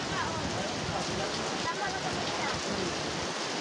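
Loud, steady rain falling, an even hiss with no letup, with faint voices underneath.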